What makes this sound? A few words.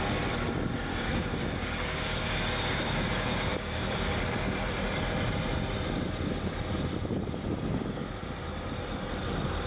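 ship engine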